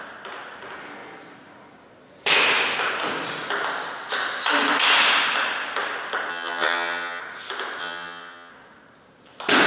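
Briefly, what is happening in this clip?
Table tennis rallies: the ball clicking back and forth between paddles and table in quick strings of ticks, with short pauses between points.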